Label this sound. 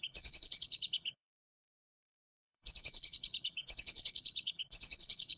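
whistling duck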